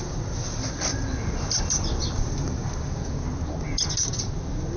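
Cat crunching dry kibble from a plate: a few short, sharp crunches, the loudest about four seconds in.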